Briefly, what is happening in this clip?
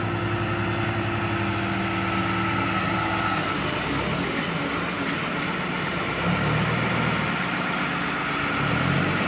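Hyundai wheel loader's diesel engine running.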